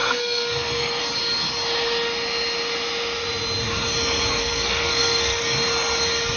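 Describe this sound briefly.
Minthouz cordless handheld vacuum cleaner running steadily with a constant motor whine, its nozzle rubbing over a car's carpet floor mat, with scattered small clicks and knocks.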